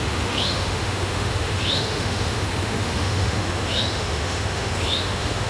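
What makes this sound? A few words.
bird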